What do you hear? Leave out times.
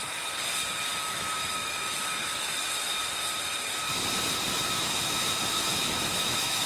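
F-35C Lightning II jet engine running on a carrier flight deck: a rushing roar with a steady whine of several high held tones through most of the stretch.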